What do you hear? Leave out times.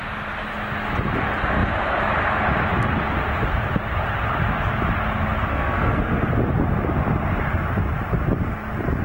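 Antonov An-225 Mriya's six turbofan engines at take-off power as the aircraft runs down the runway and climbs away. A loud jet roar.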